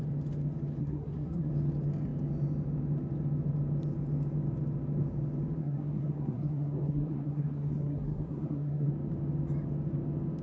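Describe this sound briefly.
Airbus A319 cabin noise during taxi: the jet engines running at idle, a steady low hum with a couple of constant droning tones and no spool-up.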